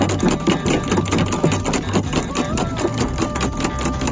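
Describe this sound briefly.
Small engine on a fishing boat running with a fast, steady clatter.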